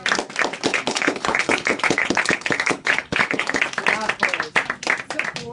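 Audience applauding: many hands clapping at once in quick, overlapping claps, thinning out near the end.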